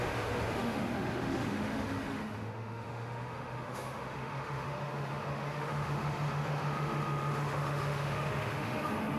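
Diesel engine of a Hino anti-icing agent spreader truck running. About two and a half seconds in the sound changes to the truck driving slowly toward the listener with a steady low engine note, and a brief hiss about four seconds in.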